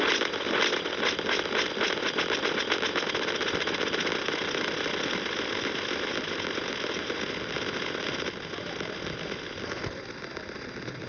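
Fireworks crackling: a dense run of rapid pops that thins out and drops in level about eight seconds in, with a couple of low thumps near the end.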